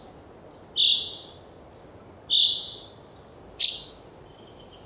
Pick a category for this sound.
Sound effects > Animals